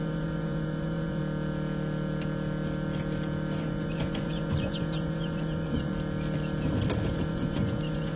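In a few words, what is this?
quail chick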